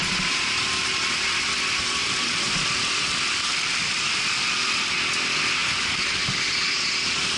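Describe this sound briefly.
Rental go-kart engine running at speed on a track, its pitch rising and falling as the kart speeds up and slows for corners, over a steady hiss of noise.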